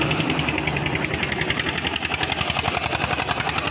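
A truck's engine running at idle with a fast, even pulsing.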